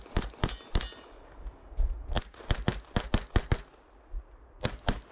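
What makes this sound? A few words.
pistol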